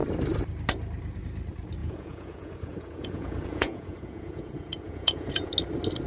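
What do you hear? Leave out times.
Metal tool clinking and tapping against a tractor's front wheel spindle and steering knuckle.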